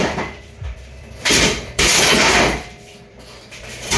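A man practising kicks barefoot: a long hissing rush of noise with each kick, one fading just after the start and another from about a second and a half to nearly three seconds in. A short low thump comes near the end.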